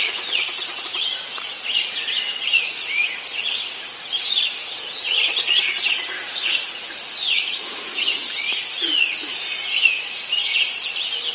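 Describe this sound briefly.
Dawn chorus of many songbirds in a northern woodland at peak birdsong season, a dense overlapping mix of high chirps and trills.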